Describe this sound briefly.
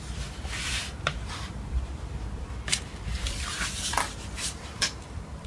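Utility knife blade cutting through thin cereal-box card along a gasket outline: a series of faint, short scratchy strokes with a few light ticks.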